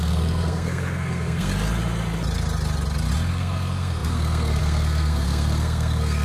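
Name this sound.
bulldozer engine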